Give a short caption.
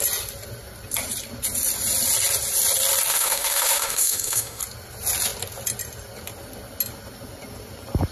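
Cooking sounds at a stainless steel pot of water.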